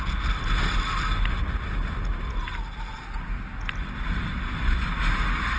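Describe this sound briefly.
Airflow rushing over the camera microphone of a paraglider in flight, swelling and easing in gusts.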